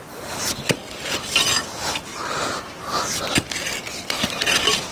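Pickaxe striking hard, stony red soil in a pit: two sharp blows about two and a half seconds apart, then a quick run of lighter knocks near the end.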